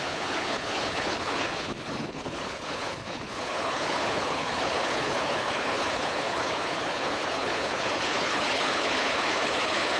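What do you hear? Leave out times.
Ocean surf breaking on a beach: a continuous rushing wash of waves that swells and eases.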